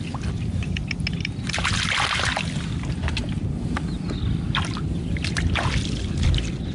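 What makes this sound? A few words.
water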